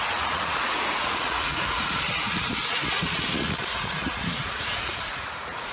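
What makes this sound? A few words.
bicycle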